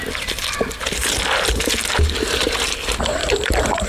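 Traditional stone grinder crushing shallots: the heavy stone pestle knocking and grinding against the stone basin in irregular clicks, with a couple of dull low knocks.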